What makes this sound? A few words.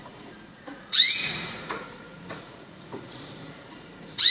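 canary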